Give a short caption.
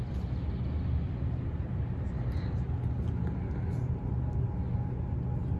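Outdoor ambience: a steady low rumble.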